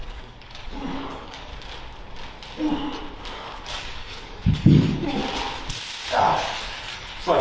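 Heavy steel chain links jangling and clinking as the chain is carried over a shoulder, in a run of quick metallic clicks.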